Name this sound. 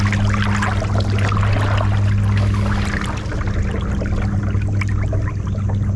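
lawnmower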